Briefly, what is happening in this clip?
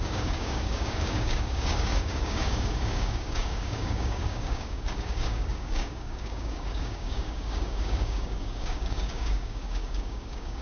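Railbus running along the track, heard from inside the cabin: a steady low rumble with occasional knocks and rattles.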